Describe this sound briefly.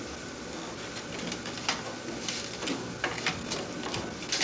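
Dry black ash splints rustling, scraping and clicking as they are handled and woven into a basket.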